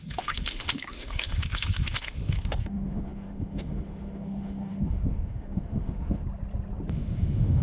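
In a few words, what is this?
water splashing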